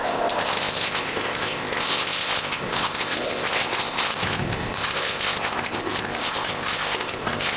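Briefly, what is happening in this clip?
Horizontal pillow-type flow-wrapping machine running with a steady noisy hiss.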